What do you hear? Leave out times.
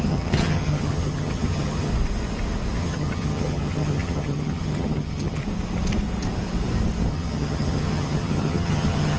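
Ship's engine-room machinery running with a steady, loud low hum.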